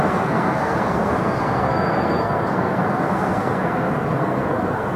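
Steady outdoor background rumble of distant city traffic, even and unbroken, with a faint thin high tone lasting about a second and a half near the middle.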